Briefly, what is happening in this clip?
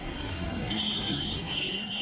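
Busy city road traffic heard from a moving bus, a steady low rumble of engines and tyres.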